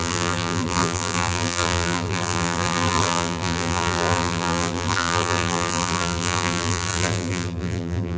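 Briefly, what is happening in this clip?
Crinkly, scratchy rustling of bandage material and its packaging being handled, over a steady low hum.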